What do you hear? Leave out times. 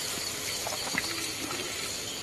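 Crickets chirping faintly and steadily in pulsing trills, with a few small clicks.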